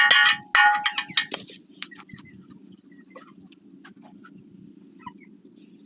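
Metal taps on a steel bushing being driven into the bore of a small diesel engine block: three sharp strikes in the first second, each ringing at the same pitch. After that only a faint low hum, with faint high chirping around the middle.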